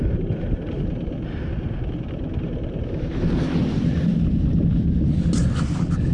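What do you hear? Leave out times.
Jacket fabric rustling and scraping against a body-worn camera's microphone as the wearer moves about, over a steady low rumble.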